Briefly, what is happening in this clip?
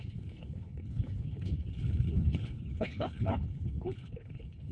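Onlookers' voices and a short laugh over a steady low rumble.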